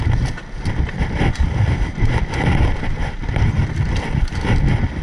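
Low wind rumble buffeting an action camera's microphone, with several sharp knocks and rattles, the loudest near the middle.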